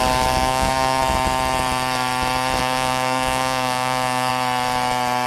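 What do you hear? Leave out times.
Two-stroke chainsaw running at full throttle under load, its chain ripping lengthwise along a log in a freehand milling cut.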